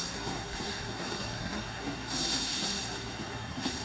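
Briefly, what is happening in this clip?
Train moving slowly through the station.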